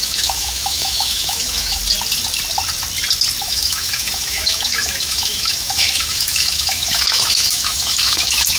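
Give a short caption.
Pond water trickling and dripping with small splashes.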